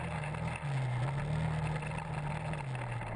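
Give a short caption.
Quad (ATV) engine running under way, its note rising and falling repeatedly as the throttle is worked over the trail.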